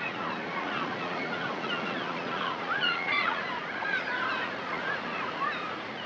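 Beach ambience: surf washing in as a steady rush, with many short, overlapping bird calls above it.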